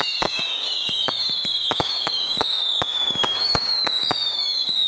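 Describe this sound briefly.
Consumer fireworks going off in a continuous barrage.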